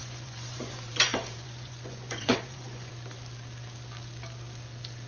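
Spatula scraping and knocking against a nonstick skillet as cooked chicken pieces are scooped out, with two sharp strokes a little over a second apart. Under it, a faint sizzle from the still-hot pan and a steady low hum.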